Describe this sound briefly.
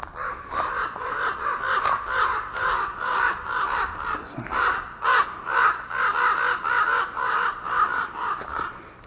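Crows cawing over and over in a fast, nearly unbroken run of calls: alarm calls scolding an intruder near their nest.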